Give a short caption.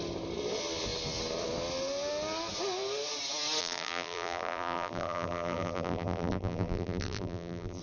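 Kawasaki 500cc two-stroke triple with WTF expansion chambers running hard past: its pitch climbs as it comes on.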